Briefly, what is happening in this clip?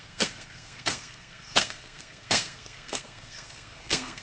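Ducks quacking.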